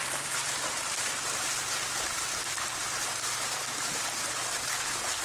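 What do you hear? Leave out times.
Running water splashing steadily into a trout pond, an even rain-like hiss.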